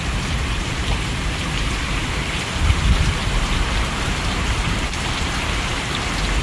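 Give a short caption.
Heavy hurricane rain pouring steadily onto a lawn, trees and a brick porch, with a few brief low rumbles.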